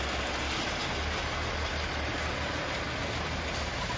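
Mercedes-Benz 1521's OM366LA six-cylinder turbo-intercooled diesel running close by with a low, pulsing rumble, as the loaded truck rolls slowly past.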